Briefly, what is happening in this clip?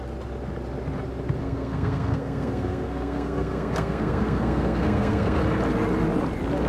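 Case Minotaur DL550 compact track loader working under load while ripping fractured rock with its rear ripper.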